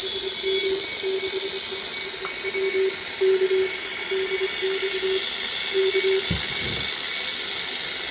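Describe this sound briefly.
Morse code being received on a vintage valve communications receiver.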